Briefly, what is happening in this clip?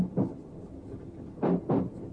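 Power controller handle in the cab of a thyristor-controlled electric multiple unit being moved back through its notches: a series of soft clicks and knocks.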